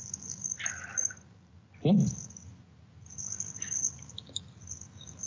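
A faint, thin high-pitched hiss that comes and goes over a low hum on a video-call audio line, with one short spoken "Okay" about one and a half seconds in.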